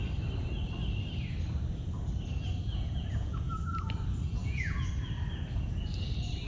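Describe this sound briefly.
Several wild birds calling in mangrove woodland, with repeated short whistled phrases that drop in pitch and overlap one another. A steady low rumble runs underneath.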